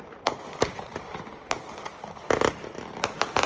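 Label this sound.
firework cake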